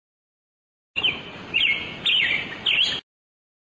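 Bird chirping: four short chirps, each falling in pitch, over a soft hiss, starting about a second in and cutting off suddenly.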